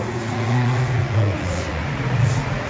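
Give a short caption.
Swishing strokes of a long straw broom sweeping a dusty concrete floor, under people talking.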